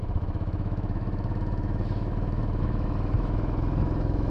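Royal Enfield Bullet motorcycle's single-cylinder engine running with a steady, even beat. There is a short click about three seconds in.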